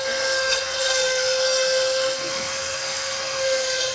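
Dremel flex-shaft rotary tool with a small bit grinding into wood, giving a steady whine at a fixed pitch.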